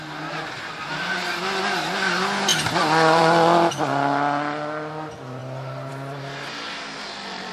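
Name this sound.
rally car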